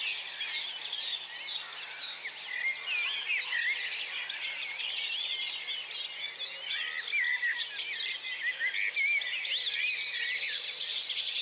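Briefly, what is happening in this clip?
A dense chorus of many small birds chirping at once, a steady tangle of short overlapping chirps.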